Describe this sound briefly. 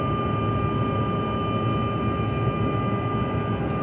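Jet airliner cabin noise in flight: a steady rush of engine and air noise with several steady high tones running above it.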